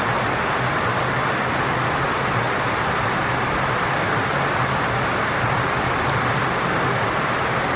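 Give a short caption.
Steady, even rushing background noise with no distinct events.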